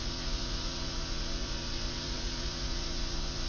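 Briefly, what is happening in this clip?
Steady electrical mains hum: a low drone with a stack of higher overtones, unchanging throughout.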